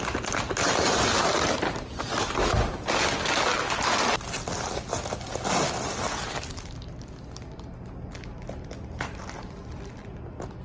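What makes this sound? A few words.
plastic wrap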